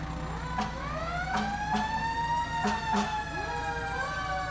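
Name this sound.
siren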